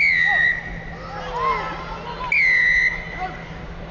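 Rugby referee's whistle blown twice, two blasts of about half a second each, about two seconds apart. Each blast dips slightly in pitch as it starts, then holds steady. It signals the referee calling play back.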